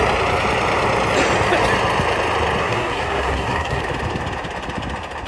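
Farm tractor engine running steadily and slowly growing fainter.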